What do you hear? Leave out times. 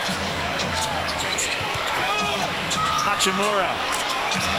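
NBA game broadcast audio played back quietly: steady arena crowd noise, a basketball being dribbled on the court, and a play-by-play announcer talking faintly.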